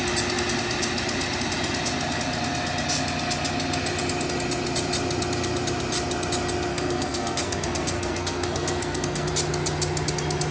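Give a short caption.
Diesel locomotive engine running steadily while a passenger train rolls slowly past.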